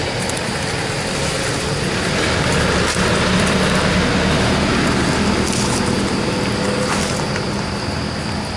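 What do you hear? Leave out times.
Outdoor ambience: a steady high insect drone.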